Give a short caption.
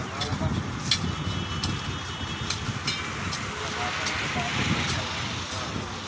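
Steady outdoor noise of road traffic with the low murmur of people standing around, and a few sharp clicks.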